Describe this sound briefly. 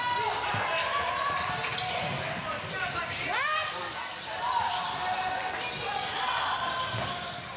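Indoor basketball game: sneakers squeaking on the hardwood court, the ball bouncing, and players and spectators calling out, all echoing in a large gym.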